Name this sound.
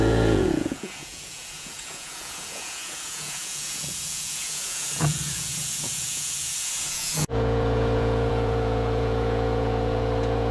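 air compressor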